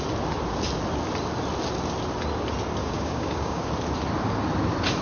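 Steady hiss of woodland ambience, wind moving through the trees, with a few faint ticks and snaps scattered through it.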